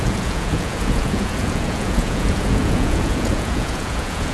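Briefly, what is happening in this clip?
Steady rain falling and splashing, a constant hiss, with low rumbling swells underneath that rise and fall several times.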